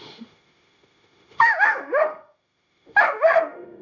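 A dog barking: two loud double barks, the first pair about one and a half seconds in and the second pair about three seconds in.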